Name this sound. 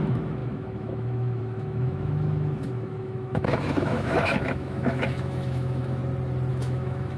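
jeep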